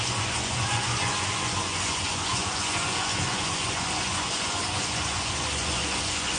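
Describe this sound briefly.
Aquarium water circulating: a steady rush of running, splashing water with a low hum beneath it.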